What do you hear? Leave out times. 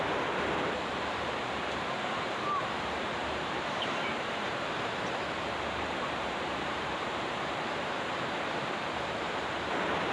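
Steady rushing of water, an even hiss with no distinct events.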